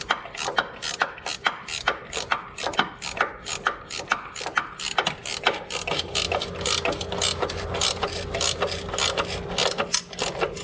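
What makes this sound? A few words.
ratchet wrench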